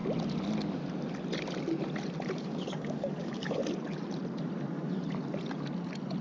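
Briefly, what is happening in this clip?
Water lapping and sloshing against rocks at the water's edge: a steady wash with scattered small splashes and clicks.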